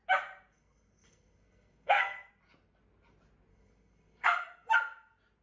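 A corgi barking: four short, sharp barks, one about every two seconds and then a quick pair near the end.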